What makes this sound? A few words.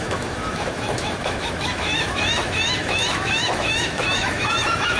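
animal calls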